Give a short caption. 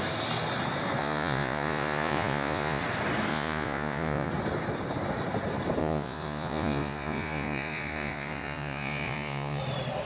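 Highway driving noise: a steady rumble of tyres on the road.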